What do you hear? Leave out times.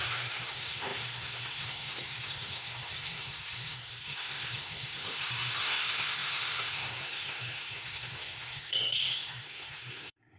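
Whole fish frying in a black grill pan, sizzling steadily with a few sharp clicks.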